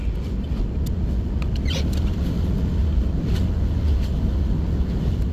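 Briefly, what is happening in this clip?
Steady low rumble of road noise from a moving vehicle, with a few faint clicks over it.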